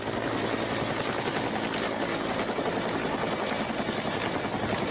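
A two-bladed helicopter hovering close by: the steady beat of the main rotor with a high, steady whine running over it.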